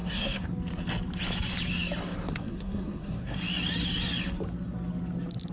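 Boat motor running steadily at trolling speed, a constant hum, with short high-pitched sounds coming and going every second or two over it.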